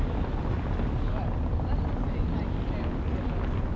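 Steady low rumble of outdoor street noise: traffic and wind buffeting the handheld camera's microphone.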